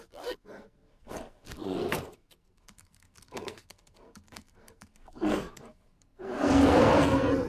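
Laptop keyboard typing in short irregular clicks, then about six and a half seconds in a loud bear roar lasting about a second.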